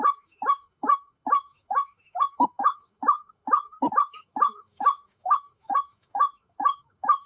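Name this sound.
waterhen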